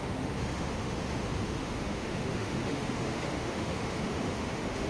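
Steady rushing of the fast-flowing Ganges river.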